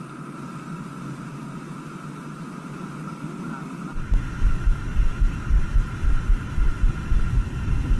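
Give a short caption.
Wind buffeting an action camera's microphone.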